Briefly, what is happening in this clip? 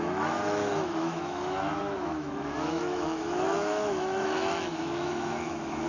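Engines of two radio-controlled aerobatic model planes, one a Sukhoi 31 model, running with their pitch rising and falling again and again. The throttle is being worked to hold a plane hanging nose-up in a hover.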